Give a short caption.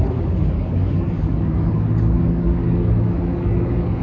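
New York City subway train crossing a steel elevated bridge: a steady rumble with a few low, drawn-out humming tones from the running train.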